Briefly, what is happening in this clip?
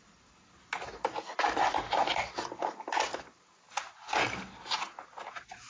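Hard plastic toy parts clicking and clattering as a figure is seated in a Minnie Mouse Bows-A-Glow Rolling Glamper and its hinged side panels are handled.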